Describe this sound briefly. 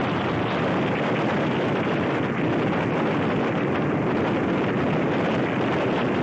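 Loud, steady wind rushing over a phone's microphone while riding on a moving motorcycle.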